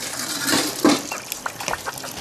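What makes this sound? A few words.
water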